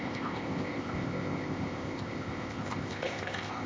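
Water pouring steadily from a pot into a pan of meat stew.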